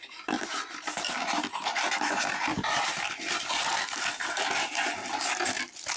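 Cardboard box and foil-wrapped trading-card packs handled close to the microphone: rustling and scraping with many light clicks, which stop about a second before the end.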